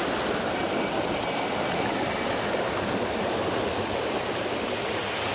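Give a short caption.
Mountain stream rushing over rocks and small cascades in a steady flow of water.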